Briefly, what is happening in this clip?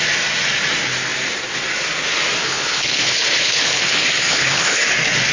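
HO-scale model train running on its track: a steady electric-motor whir and wheel rumble with a faint low hum, swelling and fading several times, with a few sharp clicks.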